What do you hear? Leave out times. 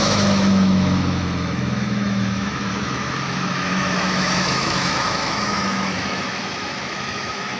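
Engine and road noise of a moving vehicle, heard from on board.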